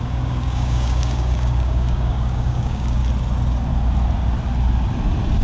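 Steady low rumble, with wind buffeting the microphone.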